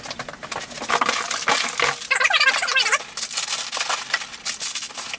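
A cardboard shipping box being packed with foam and its flaps worked: a dense run of rustles, scrapes and short squeaks.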